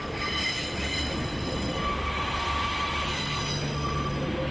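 Two diesel multiple-unit passenger trains passing close by: a steady low rumble of wheels on the rails, with a high-pitched wheel squeal ringing over it.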